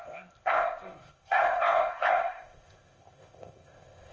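Shetland sheepdogs barking in play: five short, sharp barks in the first two and a half seconds, the last three in quick succession, then a quiet stretch.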